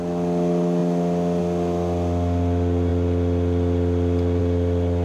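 Antonov An-26 turboprop engines and propellers droning, heard inside the cockpit: a loud, steady hum made of several even tones over a hiss. The deepest tone grows stronger about two seconds in.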